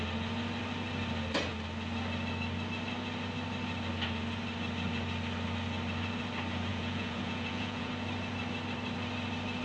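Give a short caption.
Komatsu PC200 excavator's diesel engine running steadily under load as the machine strains on the truck ramps.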